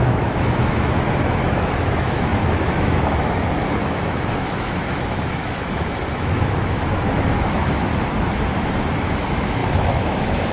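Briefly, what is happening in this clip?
Wind rushing on the microphone over bay water lapping.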